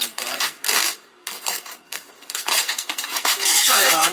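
Latex twisting balloons squeaking and rubbing against each other as a red 260 balloon is twisted around the neck of a balloon dog, in a string of short scrapes and squeaks, with a longer sliding squeak near the end.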